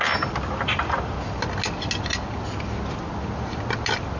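Small metal clicks and taps as nuts are worked off the shaft of a sheet-metal whirligig propeller by hand, with a short scrape just after the start.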